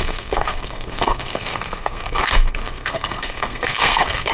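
Clear plastic shrink wrap crinkling and tearing as it is pulled off a trading card box, in irregular crackles with one sharp snap about halfway through. Near the end comes a denser crinkling as a foil-wrapped pack is drawn out of the box.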